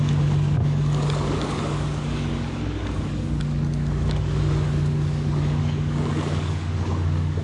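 Boat motor running steadily, with wind buffeting the microphone and one sharp knock about half a second in.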